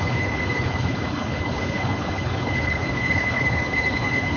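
JR 211 series electric train slowing into a station, its braking wheels giving one steady high-pitched squeal, louder in the second half, over a low rumble of the running gear.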